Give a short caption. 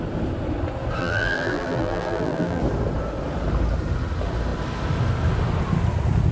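Golf cart driving over a rough gravel track: a steady low rumble of the running cart and its wheels over the ground.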